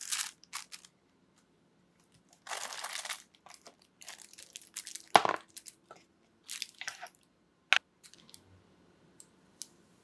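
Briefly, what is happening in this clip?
Parchment paper crinkling and rustling in irregular bursts as it is handled over a freshly baked red velvet sponge sheet.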